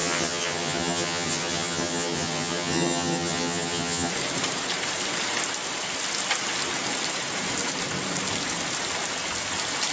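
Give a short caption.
Steady rain falling during a thunderstorm.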